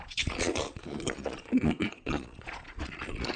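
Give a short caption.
Close-miked mouth sounds of spicy cold noodles being eaten: wet slurping of noodles and broth and steady chewing. A few louder slurps come through.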